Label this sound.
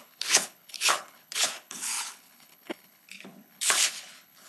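knife chopping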